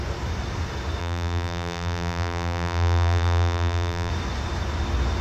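Steady low rumble with a hiss over it, swelling slightly about two and a half seconds in.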